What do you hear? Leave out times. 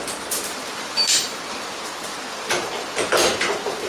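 Wrench clicking and clinking against the lower mounting bolt of a Kreidler moped's rear shock absorber as it is worked loose: irregular sharp metallic clicks.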